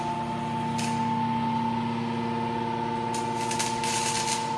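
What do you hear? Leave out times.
Hydraulic scrap metal shaving baler running, its motor and pump giving a steady multi-tone hum.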